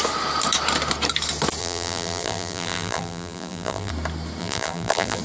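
About a dozen sharp, irregular clicks and taps of a precision screwdriver working a screw in a transistor radio's plastic case, over a low steady hum.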